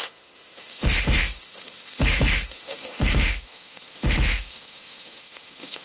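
Tongs whacking gizzard shad on a fire grill four times, about a second apart, each whack with a deep thud. A steady sizzle of the fish grilling follows.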